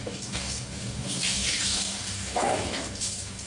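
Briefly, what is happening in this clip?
Water poured from a plastic dipper over a baby monkey being bathed, splashing and trickling in several pours.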